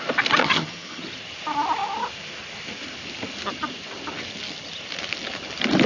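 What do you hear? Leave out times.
Chickens clucking as they forage.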